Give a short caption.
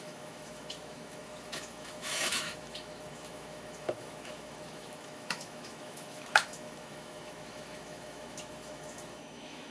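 Irregular wet clicks, taps and squishes of a knife and hands working a raw conger eel fillet on a wooden cutting board.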